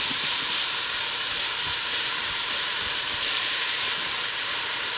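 Diced onion, carrot and celery sizzling steadily in a stainless steel pot while a silicone spatula stirs them: the vegetables are sweating in oil and rendered chicken fat.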